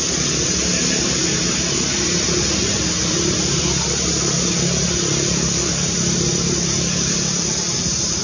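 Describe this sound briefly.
Steady, high-pitched drone of an insect chorus in the trees, unbroken throughout.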